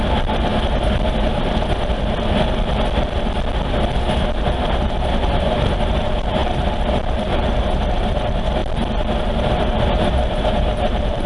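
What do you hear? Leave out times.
Car driving at highway speed: steady road and engine noise, strongest in the low rumble, with no change in level.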